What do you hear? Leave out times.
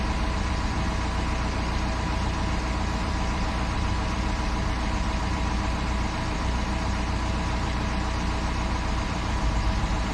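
BMW 320d's N47 four-cylinder diesel engine, heard from inside the cabin, settling into a steady idle just after a start.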